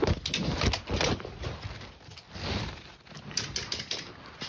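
A run of sharp clicks and knocks, four or five in the first second and a half, then softer rustling and scuffing with a few lighter clicks.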